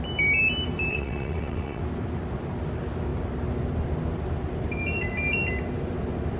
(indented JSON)
{
  "title": "Dunkerque Port, mystery audio device",
  "date": "2009-05-31 13:32:00",
  "description": "Mystery audio device in the Dunkirk port area.\nThis is what it looks like:\nAny idea what this could be?",
  "latitude": "51.05",
  "longitude": "2.37",
  "altitude": "1",
  "timezone": "Europe/Berlin"
}